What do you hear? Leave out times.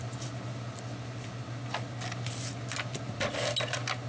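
Paper and cardstock being handled and slid across a scrapbook layout: irregular rustles, scrapes and taps, in two busy spells, over a steady low hum.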